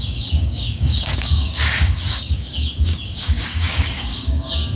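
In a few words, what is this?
bird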